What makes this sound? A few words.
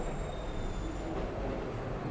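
squeal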